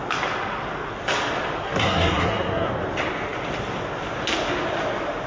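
Ice hockey play on the rink: five sharp clacks of sticks on the puck, one about one and a half seconds in with a deeper thud of the puck or a player hitting the boards, over a steady rink hum.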